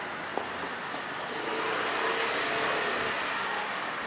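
Steady outdoor city ambience: an even background hiss of distant traffic, swelling slightly partway through, with a single faint click about half a second in.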